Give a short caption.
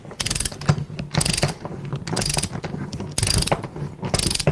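Ratchet wrench on a large jam nut, driving a 2-inch six-point socket through stacked adapters to torque it to 120 ft-lb.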